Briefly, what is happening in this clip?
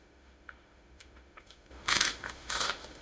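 A person eating crunchy fried food.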